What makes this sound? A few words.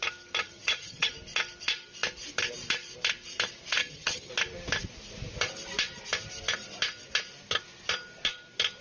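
hammer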